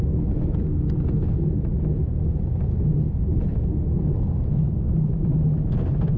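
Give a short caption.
Interior of a moving city bus: a steady low rumble of engine and tyres, with a faint whine that slowly drifts in pitch as the speed changes.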